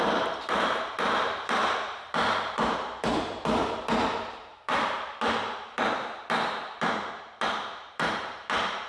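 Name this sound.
hammer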